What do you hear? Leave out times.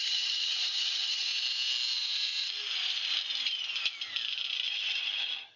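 A 4.5-inch angle grinder with a cutoff disc runs at full speed, grinding into 304 stainless steel with a steady high grinding noise over the motor's whine. It barely bites, cutting only about a millimetre.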